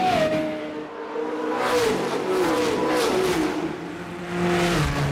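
Several race car engines passing one after another at high revs, each one's pitch dropping as it goes by.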